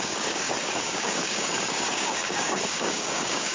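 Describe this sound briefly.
Table saw running steadily as a strip of wood is fed past the blade.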